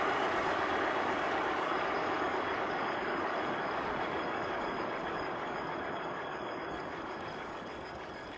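A steady, dense rushing noise with no clear tune, fading out slowly to the end: the closing wash of the edit's soundtrack.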